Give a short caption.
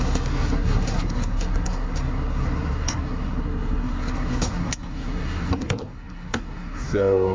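Tow truck engine idling steadily, with frequent metallic clinks and clanks of tow chains and hooks being handled as a car is hooked up for towing.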